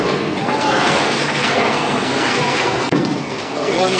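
Bowling alley background noise with distant voices, and one sharp knock about three seconds in.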